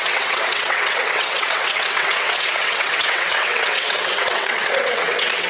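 Crowd applauding, a steady patter of many hands clapping in a large hall, easing off slightly near the end.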